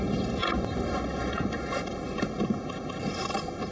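A few light wooden knocks and clacks from wooden lock parts being handled and fitted, the loudest about two-thirds of a second in, then fainter ones.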